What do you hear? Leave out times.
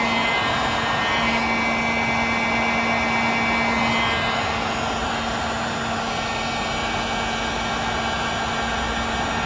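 Electric heat gun blowing steadily with a motor hum and whine, shrinking heat-shrink butt connectors on spliced motorcycle stator wires.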